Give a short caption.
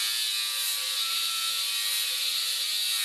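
Angle grinder running steadily with a double-layer cardboard disc in place of an abrasive wheel, the disc pressed into a wooden bar and cutting it by friction. Its motor whine sags in pitch as the disc bites and holds under load.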